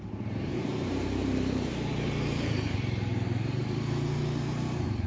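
A motorcycle engine running close by. It grows louder about a second in, holds steady, and drops away near the end.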